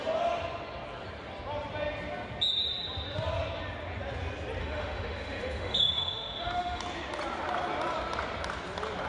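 Referee's whistle blown twice, two short high blasts about three seconds apart, over voices of spectators and coaches calling out in the gym.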